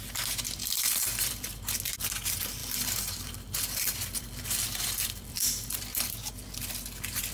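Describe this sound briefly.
Papery garlic skins crackling and tearing as cloves are peeled by hand, in many short scratchy clicks.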